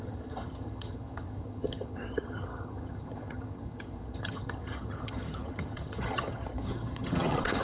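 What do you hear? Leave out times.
Close-miked eating of boiled shellfish: crab and crawfish shells cracking and clicking as they are broken apart, and chewing.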